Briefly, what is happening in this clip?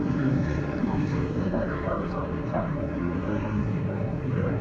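Motorcycle engines revving, rising and falling in pitch several times, under a public-address commentator's voice.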